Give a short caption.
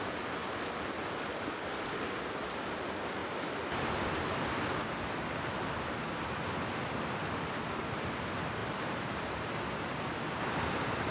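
Rushing water of a rocky creek tumbling over boulders and small cascades.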